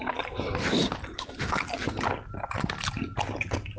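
A person chewing a mouthful of food close to the microphone: irregular sharp clicks and wet mouth sounds.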